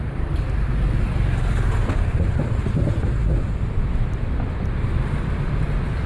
Walking in the small streets, Traffic Sound, Binaural recordings, Zoom H4n+ Soundman OKM II